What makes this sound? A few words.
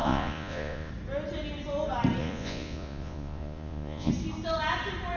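lacrosse ball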